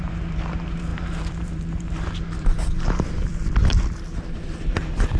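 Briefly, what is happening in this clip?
A vehicle driving along a rough forest dirt track.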